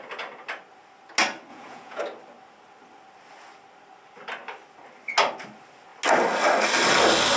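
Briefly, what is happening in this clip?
1948 Ford 8N's four-cylinder flathead engine being started cold with a little choke.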